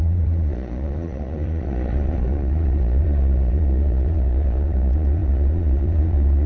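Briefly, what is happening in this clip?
Vehicle driving, heard from inside the cabin: a steady low engine drone mixed with road noise.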